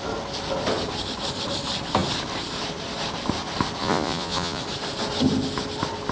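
Whiteboard eraser wiping across a whiteboard in quick back-and-forth strokes, a faint dry rubbing hiss with a few light knocks.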